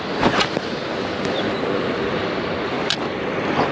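Steady wash of sea water and wind around an inflatable float tube, with a few light clicks from handling fishing tackle: a short cluster about half a second in and one sharp click about three seconds in.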